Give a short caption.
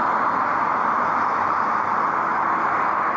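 Jet engines of a narrow-body airliner passing.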